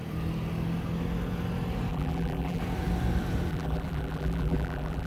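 Street and traffic noise while riding a bicycle on a wet road: a steady hiss of tyres on wet tarmac with a steady low hum from nearby motor traffic, and some wind on the microphone.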